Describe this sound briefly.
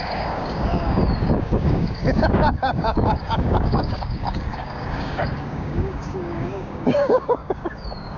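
Gusty wind rumbling on a body-worn camera's microphone, uneven and loud throughout.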